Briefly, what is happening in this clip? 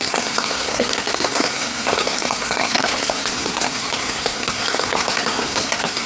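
Rain falling on the camp tarp overhead, many drops ticking at irregular moments over a steady hiss.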